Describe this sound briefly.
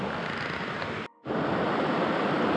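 Strong mountain wind blowing on the microphone.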